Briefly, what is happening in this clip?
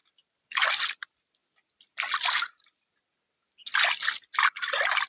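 Fish being washed by hand in shallow stream water.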